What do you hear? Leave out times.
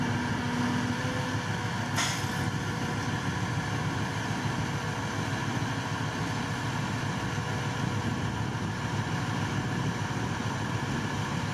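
Heavy crane truck diesel engine running steadily with a constant hum.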